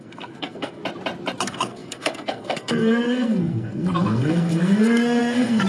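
Ratchet wrench clicking in quick strokes as the nut on a suspension bush bolt is tightened. About three seconds in, a louder pitched sound takes over, dipping low and climbing back up, then holding steady to the end.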